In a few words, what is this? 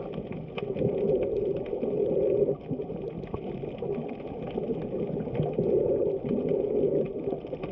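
water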